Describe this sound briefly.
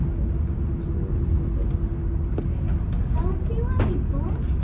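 Steady low rumble of a moving aerial tramway cabin on its descent.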